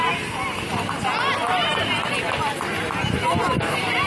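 A crowd of people talking at once, many overlapping voices with no single clear speaker. There are a few short sharp knocks, the loudest near the end.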